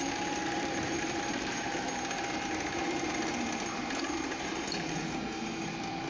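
Western Mule M1000 truck crane's 12-volt electric winch motor running steadily, paying out wire rope as the hook lowers.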